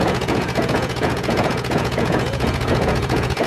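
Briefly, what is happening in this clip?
Stamps of a restored gold ore stamp mill pounding ore in the mortar box: a dense, steady clatter of heavy iron impacts in quick succession. A low hum runs beneath it and drops away at times.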